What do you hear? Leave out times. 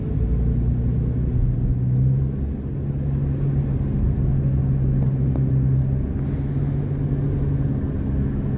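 Low, steady engine and road rumble heard from inside a moving car.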